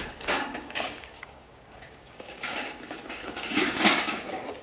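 Fabric rustling and light metallic clinks and scrapes as a Paseco Camp 25S kerosene heater, its wire guard rattling, is lifted out of its padded carry bag. The loudest clatter comes about four seconds in.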